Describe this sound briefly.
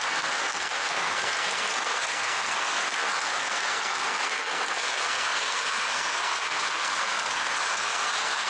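Model steam locomotives double-heading a passenger train around a layout.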